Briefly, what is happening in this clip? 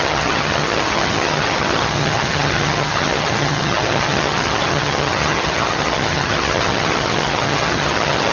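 Heavy rain falling steadily on forest foliage, a dense, even hiss that holds at one level throughout.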